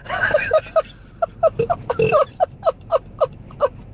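A woman laughing: a breathy start, then a run of short, high, evenly spaced 'ha' bursts, about four a second, that stops shortly before the end.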